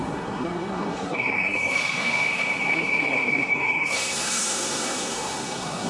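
Naples Metro Line 1 train running in the tunnel. About a second in, a steady high-pitched wheel squeal starts and holds for about three seconds; after it a louder high hiss carries on with the running noise.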